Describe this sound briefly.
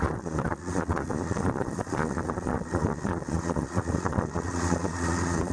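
Motorboat under way at speed: a steady engine drone over the rushing, churning wash of its wake, with wind buffeting the microphone.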